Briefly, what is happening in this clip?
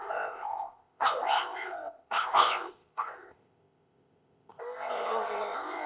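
French bulldog howling.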